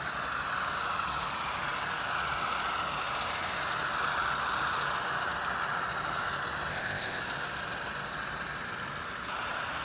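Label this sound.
diesel locomotive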